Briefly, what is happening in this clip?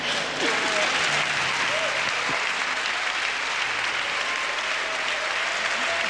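Church congregation applauding and cheering after a baptism by full immersion, with scattered shouts over the clapping.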